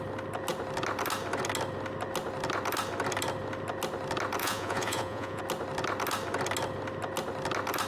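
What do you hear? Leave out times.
Slide projector running.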